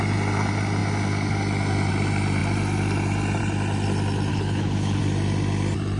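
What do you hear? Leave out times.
Yanmar mini excavator's diesel engine running steadily as the machine levels soil.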